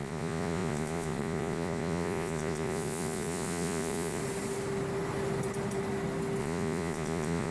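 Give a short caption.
Hat-factory workshop machinery running.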